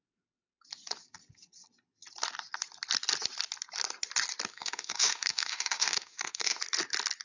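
Wrapper of a Topps Heritage baseball card pack crinkling and tearing as it is pulled open by hand, starting about a second in and turning into a dense, continuous crackle from about two seconds in.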